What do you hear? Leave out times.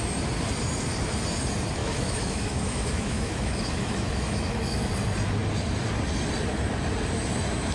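Union Pacific manifest freight train rolling past, a steady noise of its wheels on the rails.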